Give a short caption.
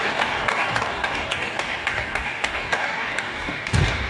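Scattered applause from spectators, thinning out as it goes.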